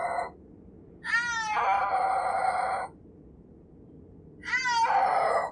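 Snow leopard yowling: loud, drawn-out cat calls, each opening with a sharp bending cry and then held, repeated about every three seconds. One call ends just after the start, and two more follow.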